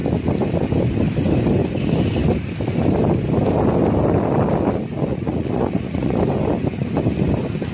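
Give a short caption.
Wind buffeting the microphone of a camera moving along with cyclists, a gusty rumble that rises and falls.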